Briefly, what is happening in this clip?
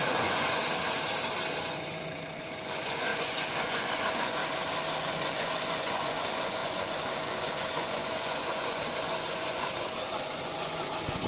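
Concrete road-paving machine with its poker vibrators and a JCB backhoe running steadily, a dense mechanical din.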